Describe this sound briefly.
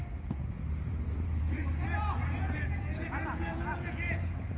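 Players' voices shouting and calling across a football pitch, heard from a distance, over a steady low rumble.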